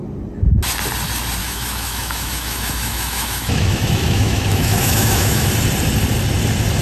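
Strawberry syrup bubbling hot in a stainless steel pot, a steady hiss and sizzle that starts suddenly about a second in, after a soft low thump.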